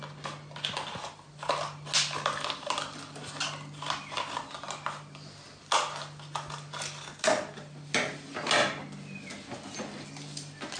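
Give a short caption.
Scissors cutting down a thin plastic tub, giving irregular sharp snips and crackles of the plastic, with a faint steady low hum underneath.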